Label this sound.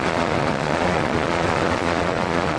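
ship wake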